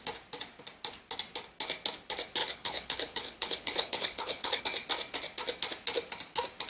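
A needle punching holes in four layers of aluminium foil stretched tight over a hookah bowl: a quick, even run of sharp ticks, about five a second.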